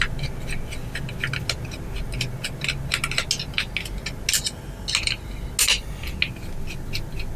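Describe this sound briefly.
Small screwdriver and small metal and plastic pistol parts being handled: scattered light clicks and ticks as the two sight screws are worked out of a gas pistol's slide.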